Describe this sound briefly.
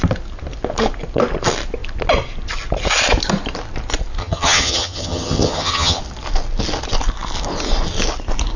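Close-up crunching of a crusty, flaky pastry bun being bitten and chewed, with dense irregular crackles of the crisp crust breaking between the teeth.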